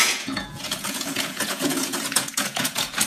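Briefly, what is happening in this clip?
Wire whisk beating eggs and sugar in a stainless steel bowl.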